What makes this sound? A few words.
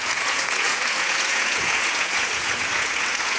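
applause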